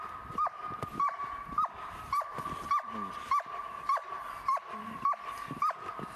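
German Shepherd whining: a steady high-pitched whine broken by repeated squealing notes, about three every two seconds.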